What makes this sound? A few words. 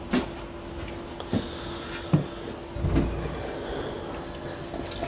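water tap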